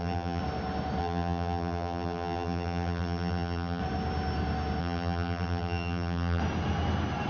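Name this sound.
diesel locomotive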